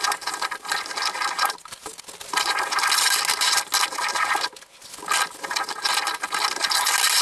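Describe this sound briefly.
Hand-cranked cast meat grinder being worked, giving a dry rasping, scraping noise in long runs with short breaks.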